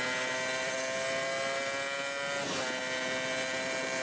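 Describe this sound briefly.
Performance-modified 2003 Aprilia RS125 two-stroke single-cylinder engine under way on the road.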